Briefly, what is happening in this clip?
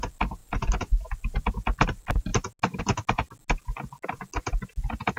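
Typing on a computer keyboard: a few single key presses.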